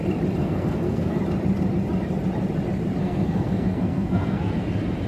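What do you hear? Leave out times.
Diesel shunting locomotive's engine running with a steady low drone as the locomotive moves along the platform.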